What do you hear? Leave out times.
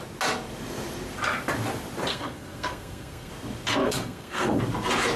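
Metal fence rail being fitted to the front edge of a table saw's table.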